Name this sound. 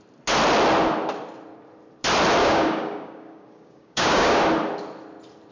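pistol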